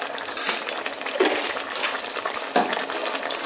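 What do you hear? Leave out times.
Shukto's milk-thickened gravy simmering in a wok, a soft steady sizzle with scattered small crackles and pops as it comes up to a gentle boil.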